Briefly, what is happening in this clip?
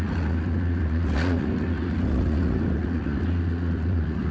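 Demolition derby van's engine running, heard from inside the cab, revving up and down several times as it pulls across the dirt arena, with scattered knocks and rattles from the stripped body.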